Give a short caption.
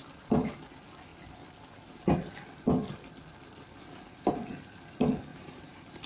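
A spoon stirring chicken curry in a pan, knocking against the pan about a dozen times at an uneven pace, with a couple of short pauses.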